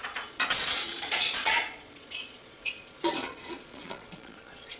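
Metal slotted spoon clinking and clattering against a stainless steel kadai several times, then another clatter a little past three seconds as a glass lid is set on the pan to cover it, over a low simmering sizzle.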